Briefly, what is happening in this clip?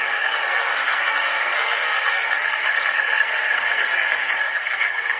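Radio-controlled scale model construction vehicles running: a steady mechanical whir and rattle.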